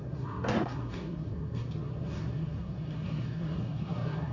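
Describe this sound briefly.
Metal sheet pan slid onto an oven rack.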